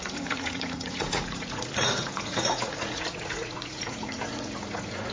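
Breaded Brie cheese deep-frying in a pot of hot oil: steady sizzling with many small crackles and a few louder pops about two seconds in. The crackling is the kind that comes when moisture reaches the oil, as the melting cheese starts to push out through the breaded crust.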